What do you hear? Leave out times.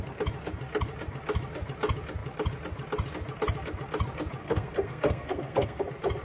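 Small walk-behind tractor engine running steadily with a rapid, even chugging beat while the tractor pulls a disc plow through dry soil.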